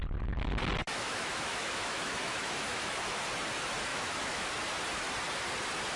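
Steady, even white-noise hiss of TV static, starting abruptly about half a second in and cutting off near the end. Before it comes a louder, low rumbling noise.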